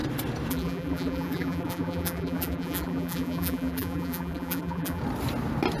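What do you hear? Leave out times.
Aerosol can of gloss wax spraying onto the quad's frame tubes: a quiet, steady hiss with small irregular clicks scattered through it.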